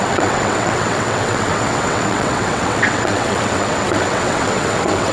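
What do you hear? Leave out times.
Open-air ground ambience on a cricket field.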